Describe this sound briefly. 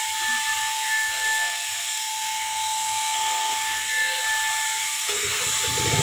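Handheld electric paint spray gun running: a steady high whine over a hiss of spraying air and paint.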